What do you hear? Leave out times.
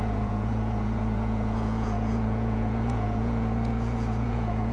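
Benelli TRK 502X motorcycle's parallel-twin engine running at steady revs while riding slowly.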